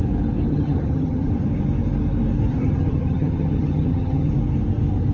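Running noise heard from inside a driverless elevated light-rail train: a steady low rumble of the train moving along the track, with a few faint steady tones above it.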